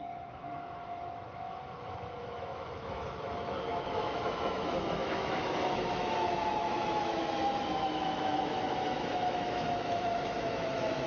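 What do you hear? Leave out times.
Shin-Keisei N800-series electric train arriving and braking. Its inverter and traction-motor whine falls steadily in pitch as it slows.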